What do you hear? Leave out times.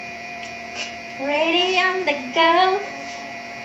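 Steady electrical hum with several fixed tones and a few faint light taps.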